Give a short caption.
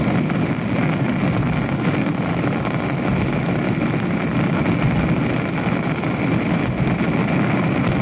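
Daytime fireworks barrage firing without pause: rapid reports and crackling bursts merge into a steady, dense roar.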